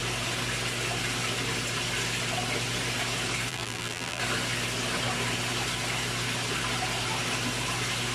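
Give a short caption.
Steady running water in a fish pond, with a constant low hum underneath.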